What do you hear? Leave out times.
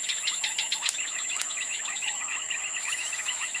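Insects chirring: a steady high-pitched whine.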